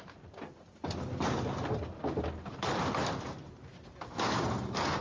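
Heavy wooden casks and equipment being dragged and shoved onto a lorry: several rough scrapes and knocks against a metal ramp and deck.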